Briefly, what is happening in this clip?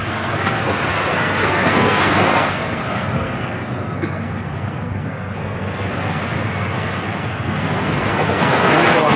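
Small waves washing onto a sandy beach.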